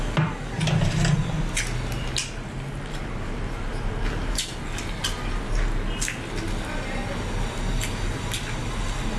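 Close-miked eating of fried chicken: chewing and tearing the crisp chicken, with irregular wet mouth clicks and smacks over a steady low hum.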